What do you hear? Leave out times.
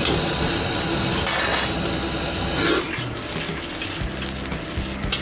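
Stir-frying in a wok over a gas wok burner: a metal ladle scraping and clinking against the wok while egg and shrimp sizzle in hot oil.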